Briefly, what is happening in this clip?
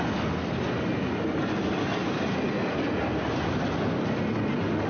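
Double-stack container train's freight cars rolling past close by: a steady rumble and clatter of steel wheels over the rails.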